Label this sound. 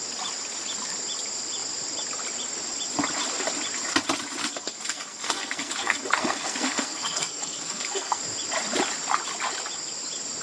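water splashing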